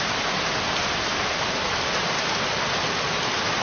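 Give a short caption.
Steady rain falling, an even hiss of rain with a few single drops standing out now and then.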